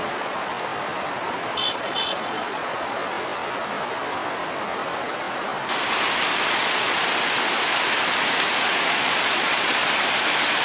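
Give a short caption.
Water spilling over a dam's curved concrete overflow weirs and falling in thin sheets into the pool below: a steady rushing hiss.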